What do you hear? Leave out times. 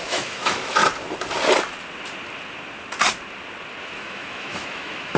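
Wet concrete being scooped and dropped into a wooden lintel formwork.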